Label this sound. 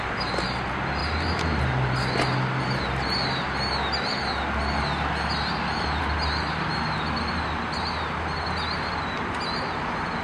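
traffic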